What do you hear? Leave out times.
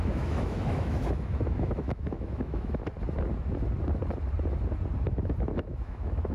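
Wind noise on the microphone and road noise from a car driving. The noise fades as the car slows in traffic.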